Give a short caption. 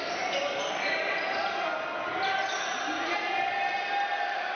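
Live gym sound at a basketball game: a basketball bouncing on the hardwood court amid indistinct voices, echoing in a large hall.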